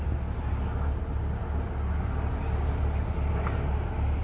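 Steady low rumble of a twin-engine widebody jet airliner climbing out overhead after takeoff.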